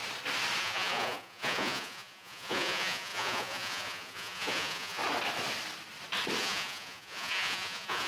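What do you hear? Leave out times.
A microfiber applicator mop swishing in irregular strokes over wet concrete as liquid densifier is spread, with the hiss of a hand pump-up sprayer wetting the floor.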